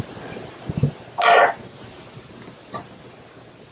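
A short, loud breathy sound from the fly tier, lasting about a third of a second, about one and a half seconds in, over faint small ticks and knocks of hands working thread on a hook held in a fly-tying vise.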